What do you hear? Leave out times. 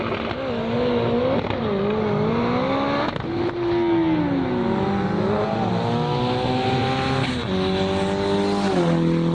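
Drag-racing car engine revving on the line.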